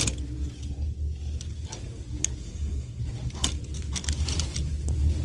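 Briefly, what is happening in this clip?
Plastic and metal clothes hangers clicking and scraping along a clothing rack as garments are flipped through, in scattered sharp clicks over a steady low rumble from the handheld phone.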